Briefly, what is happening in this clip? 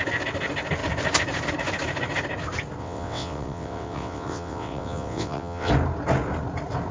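German Shepherd panting faintly while being rubbed dry with a towel, with the soft rustle of the towel.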